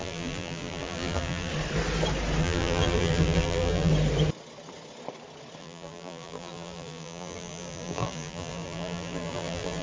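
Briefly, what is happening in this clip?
Small electric motors of a homemade toy jeep whirring steadily as it drives, towing a trolley, with its wheels rolling over dirt.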